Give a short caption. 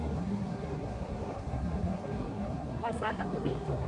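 Steady noise of road traffic, cars and buses, heard from a footbridge above a busy road.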